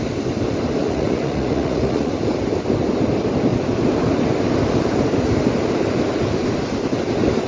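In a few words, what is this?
ocean waves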